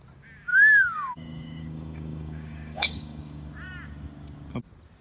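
A driver strikes a golf ball once, a sharp crack about two and a half seconds in. Behind it runs a steady high drone of insects, with several short bird calls. The loudest sound is a falling whistled call about half a second in.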